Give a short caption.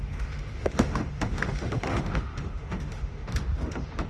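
Footsteps on loose rock and gravel.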